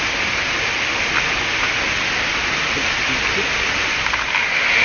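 River water rushing steadily, a hiss that grows louder near the end.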